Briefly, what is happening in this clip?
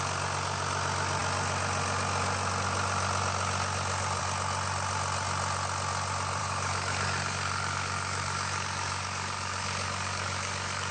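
1991 Dodge W250's 5.9-litre Cummins inline-six turbo diesel idling steadily.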